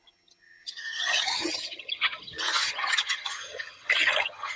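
Footsteps wading through shallow tide-pool water, splashing and squelching in uneven surges, starting about half a second in.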